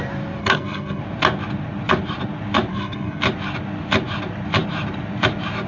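Kitchen knife chopping a spring onion stalk on a wooden cutting board: evenly spaced knocks of the blade striking the board, about one and a half a second.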